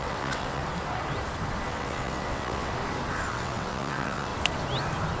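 Outdoor riverbank ambience: wind rumbling unevenly on the microphone under a steady hiss, with a few faint clicks and a brief high chirp a little past the middle.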